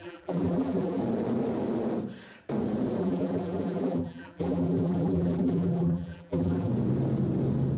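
A man's voice into a stage microphone making a loud, rough rushing noise in five blasts about two seconds apart, each starting suddenly and tailing off. It is a vocal imitation of a horse galloping flat out with the wind roaring past.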